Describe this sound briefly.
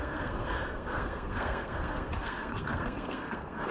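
Downhill mountain bike descending a rough trail: a continuous rattle of tyres and frame over dirt and rocks, with many small knocks.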